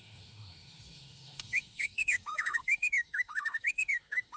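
White-rumped shama (murai batu) singing. After a quieter start with a faint low hum, a fast, loud run of short chirping and whistled notes begins a little under two seconds in.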